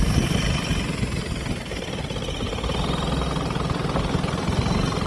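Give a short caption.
Engine of a wooden longtail boat running steadily underway, with the sound of the boat moving through the water.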